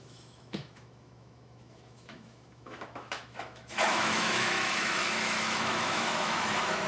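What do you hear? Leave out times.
Cordless reciprocating saw cutting through a steel body panel and its frame tubing.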